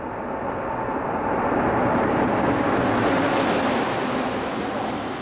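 Freight train hauled by a JR Freight EF210 electric locomotive passing through the station without stopping. The rumble of the train builds to its loudest about three seconds in and then eases off.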